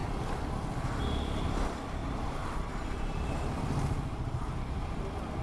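Honda Dio scooter riding through traffic: steady engine and road noise with low wind rumble on the microphone. A short high-pitched tone is heard about a second in.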